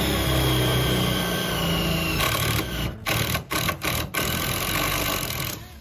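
Makita cordless drill running under load as a twist bit bores through a steel bracket. The motor sound is steady at first, then stops and restarts a few times in quick pulses, runs on again, and stops near the end.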